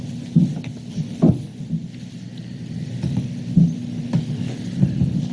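A steady low hum in the meeting room's audio, with a few scattered soft knocks and shuffles as people move about.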